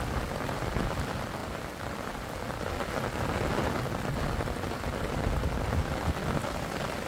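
Heavy rain falling steadily, the drops hitting the fabric umbrella held just over the microphone.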